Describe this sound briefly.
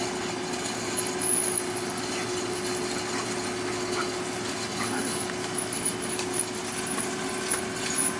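Tractor engine running steadily under load as it tows a mobile home, with a few short sharp knocks.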